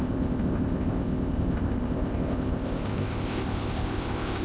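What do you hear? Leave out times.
Quad bike (ATV) engine running under way, heard from the rider's seat, with a constant rush of road and wind noise.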